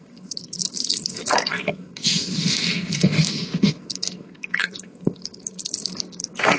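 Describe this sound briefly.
Canoe paddle strokes on calm water: the wooden blade dipping and pulling.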